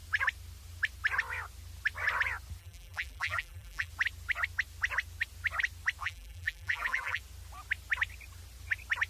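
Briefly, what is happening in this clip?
Common quail calling over and over: many short, sharp notes, often in quick groups, mixed with some longer, lower calls. A steady low hum runs underneath.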